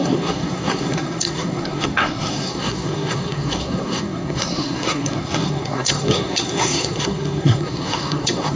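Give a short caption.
Close-miked eating sounds: biting kernels off a cob of boiled corn and chewing, a string of short sharp bites and crunches.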